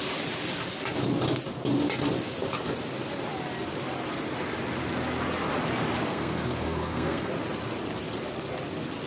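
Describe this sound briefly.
Egg frying and sizzling in hot oil in a large wok, stirred with a steel ladle.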